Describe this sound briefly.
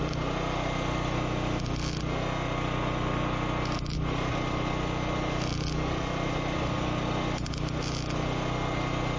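MIG welding gun laying a filler bead on a steel fence pipe joint: a steady arc crackle.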